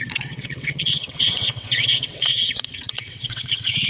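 A dog lapping and licking from a shallow plastic dish, making scattered sharp wet clicks, while birds chirp in short repeated bursts and a low steady hum runs underneath.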